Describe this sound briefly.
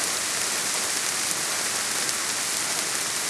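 A steady, even hiss, strongest in the high treble, with no changes and nothing else standing out.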